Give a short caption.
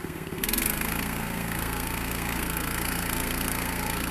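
AMZhK-8 mini tractor's engine running under load as it pulls a single-bottom plough up a steep slope in high gear.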